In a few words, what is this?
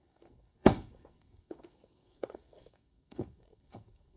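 car door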